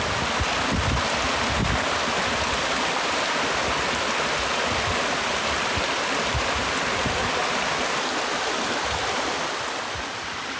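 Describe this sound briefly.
Gorman Falls spilling over mossy travertine into a clear pool: a steady rush and splash of falling water.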